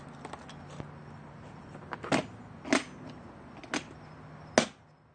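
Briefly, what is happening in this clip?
About half a dozen irregular sharp knocks or taps over a steady low background hiss.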